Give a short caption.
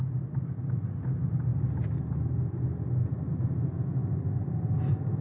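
A car being driven: a steady low rumble of engine and tyres.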